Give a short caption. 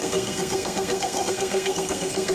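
Antique clockwork roasting jack running, its wound-up gear train giving a steady mechanical whir with fine, rapid ticking.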